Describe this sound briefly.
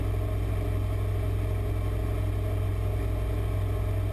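Four Winns 21 cuddy cabin boat's engine running steadily at towing speed while pulling a wakeboarder, a loud, even drone with a heavy low rumble, mixed with the rush of the wake behind the boat.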